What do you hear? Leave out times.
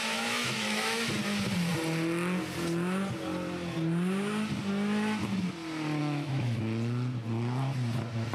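Rally car engines revving hard, the pitch climbing and dropping over and over with gear changes and lifts, with tyre squeal and short sharp cracks and clatters over the top.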